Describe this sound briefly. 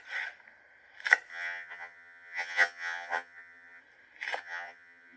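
Kitchen knife slicing green chili peppers on a wooden cutting board: about five short runs of two to four quick cuts, the blade knocking the board, with pauses between runs. A faint steady hiss runs underneath.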